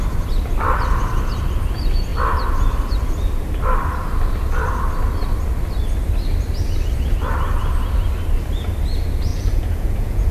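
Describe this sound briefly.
Birds calling.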